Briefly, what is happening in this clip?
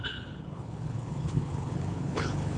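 A motor vehicle's engine passing by.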